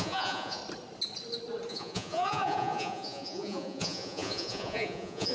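A basketball bouncing on the court floor several times at irregular intervals, with a player's shout about halfway through, in a large echoing hall.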